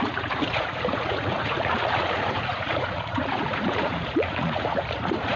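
Pond fish feeding at the water surface on floating feed: a steady, dense crackle of many small splashes and plops.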